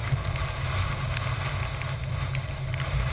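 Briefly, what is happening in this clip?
Stormy wind rushing and buffeting over the microphone of a camera moving fast along a wet sand beach, with the steady rumble of the chase vehicle underneath.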